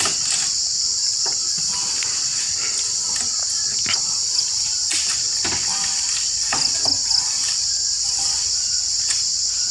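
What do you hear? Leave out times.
Steady high-pitched drone of insects in the plantation, with a few sharp knocks.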